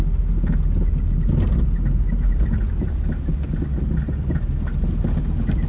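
Vehicle driving over a rough dirt road, heard from inside the cab: a steady low engine and road rumble with scattered knocks and rattles as it goes over the bumps.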